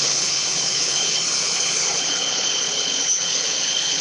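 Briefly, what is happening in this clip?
Stainless-steel colloid mill (nut butter grinder) running while grinding paste: a loud, steady high-pitched whine with a low hum beneath.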